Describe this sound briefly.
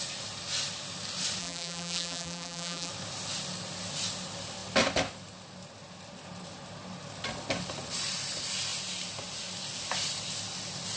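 Snap peas and Chinese sausage sizzling in a frying pan while a spatula stirs and clacks against the pan in quick, irregular strokes.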